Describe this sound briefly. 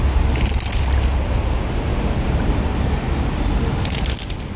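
Steady low wind rumble on the microphone.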